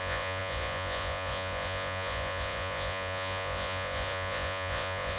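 Steady mechanical ticking, about three ticks a second, with a low pulse on each tick, cut off abruptly shortly before the end.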